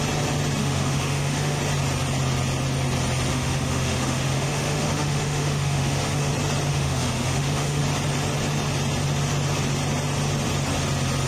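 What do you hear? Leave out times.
Diesel engine of a Liebherr R984C hydraulic mining excavator running steadily while it digs, a constant deep drone whose pitch wavers slightly.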